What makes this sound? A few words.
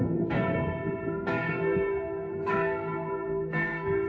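church bell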